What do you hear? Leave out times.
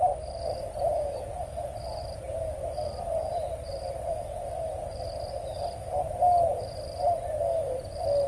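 Riverside outdoor ambience: a continuous, dense chorus of low cooing and hooting bird calls.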